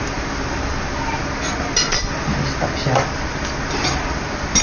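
Sharp metallic clinks and taps of a motorcycle's front disc brake caliper and bracket being handled and fitted onto the fork beside the brake disc. The loudest pair comes about one and a half seconds in, followed by single clinks roughly a second apart.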